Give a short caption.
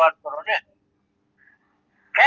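Speech only: a person talking in a short phrase.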